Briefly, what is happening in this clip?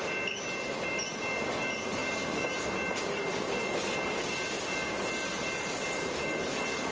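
Rail train of flatcars with rail racks rolling past on the track: a steady wheel-on-rail rumble with faint clicking, and a steady high-pitched squeal of several tones held over it.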